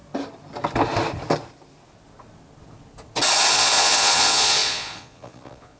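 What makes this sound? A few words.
hiss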